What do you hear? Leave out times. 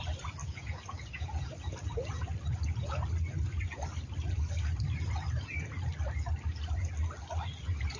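Shallow stream running and trickling over stones, a continuous scatter of small splashes over a steady low rumble.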